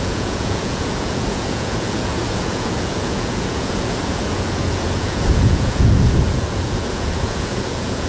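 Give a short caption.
Steady rush of falling water from a waterfall, an even hiss with no pauses.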